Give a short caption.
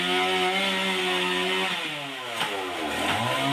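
Chainsaw cutting into a large trembesi log.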